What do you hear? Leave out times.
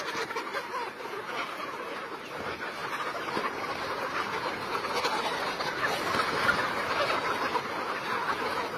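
A crowded flock of chickens, hens and roosters together, clucking in a continuous, dense chatter.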